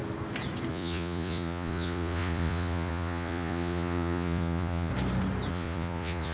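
Small birds chirping, a string of short, quick down-slurred chirps repeating about once or twice a second, over a low steady rumble that comes in about one and a half seconds in.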